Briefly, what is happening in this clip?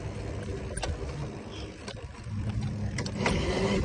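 Small dirt bike being ridden at a steady pace, its running sound mixed with a steady rushing noise, with several sharp knocks during the ride.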